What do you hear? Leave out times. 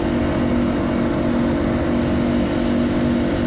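Motorboat engine running steadily at speed, with rushing water and wind.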